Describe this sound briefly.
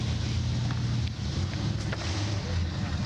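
A car engine running steadily at idle, a low even rumble.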